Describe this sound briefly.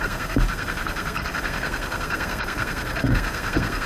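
Irregular soft thumps of footsteps and camera handling as someone moves over concrete rubble, heard over a steady faint hiss.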